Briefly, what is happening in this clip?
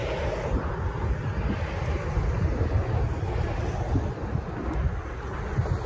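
Wind rumbling over the microphone.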